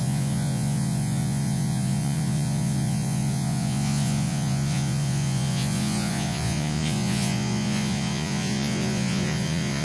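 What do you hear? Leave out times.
Steady low drone of an air blower feeding the aeration lines of a biofloc fish tank.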